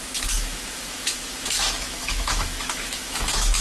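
Computer keyboard typing: a few scattered keystrokes, then a quick run of keys near the end.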